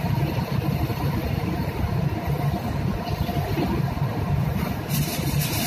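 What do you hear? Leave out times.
Steady low machinery hum filling a ship's galley, with a few sharp clinks of metal tongs against the griddle.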